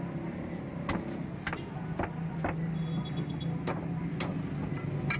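Meat cleaver chopping through a goat head on a wooden log block: about seven sharp strikes at uneven intervals, over a steady low hum of road traffic.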